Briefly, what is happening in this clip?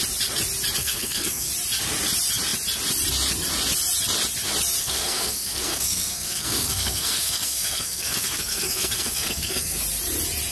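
Rigid polyurethane spray-foam gun hissing as it sprays foam.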